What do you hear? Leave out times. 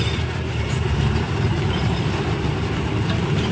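Diesel engine of a loaded 5-ton dump truck running and shifting in pitch as it drives and manoeuvres.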